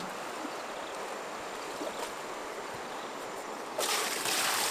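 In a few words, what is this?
knife chopping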